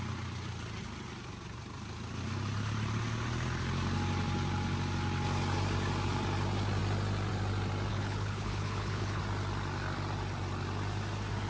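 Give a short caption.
Mahindra 265 DI tractor's three-cylinder diesel engine running steadily while working a rotavator.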